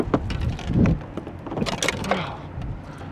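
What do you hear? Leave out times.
Knocks, clicks and low thumps from people moving and handling gear in a small fishing boat.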